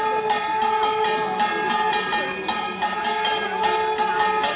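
A bell rung rapidly and without pause, several strikes a second, its ringing tones held throughout, as during a Hindu puja.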